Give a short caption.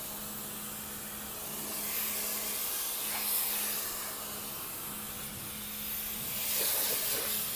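Electric pressure washer running: its motor and pump hum steadily under the hiss of the water jet spraying.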